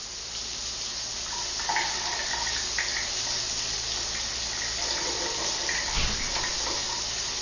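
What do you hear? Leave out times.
Shower running.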